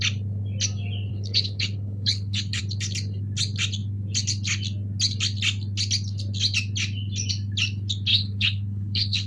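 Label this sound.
bulbul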